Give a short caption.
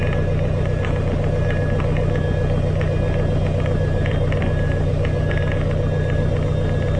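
Robin DR400 light aircraft's piston engine running steadily at low taxi power, heard from inside the cockpit, with short high squeaks now and then over the drone.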